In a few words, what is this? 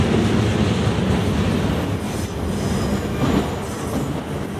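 freight train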